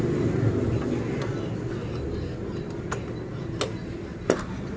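A few light, sharp metallic clicks of hand tools and parts being handled at the open clutch side of a motorcycle engine, spaced a second or so apart, over a low steady background rumble.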